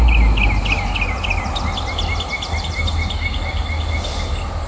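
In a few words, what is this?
insects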